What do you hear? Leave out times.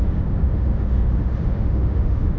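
Scania 530S truck's V8 diesel engine running steadily on the move, with tyre and road noise, heard inside the cab.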